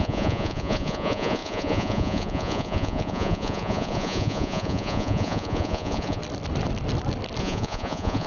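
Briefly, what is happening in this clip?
Electric multiple unit (EMU) suburban train running at speed, heard from its open doorway: continuous wheel-and-rail noise mixed with wind rush, with a steady low hum that comes and goes.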